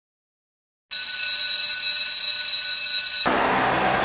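Silence, then about a second in a steady high-pitched ringing tone starts, holds without change and cuts off suddenly near the end, leaving faint room tone.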